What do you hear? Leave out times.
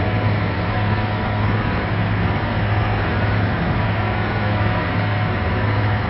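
Railway snow plow train running: a steady, loud mechanical drone with a strong low hum.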